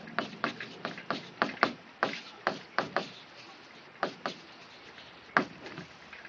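Marker pen tip tapping and scraping on a writing board as letters are written: a string of faint, short clicks, two or three a second, with a couple of brief pauses.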